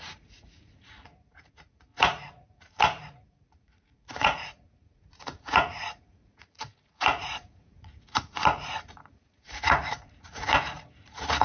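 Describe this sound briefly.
Chef's knife slicing and chopping an onion on a cutting board.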